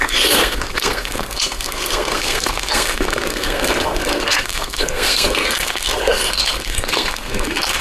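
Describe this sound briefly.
Close-miked eating of braised pork: wet chewing and lip smacks with a dense run of small sticky clicks, and plastic gloves crinkling as the meat is pulled apart.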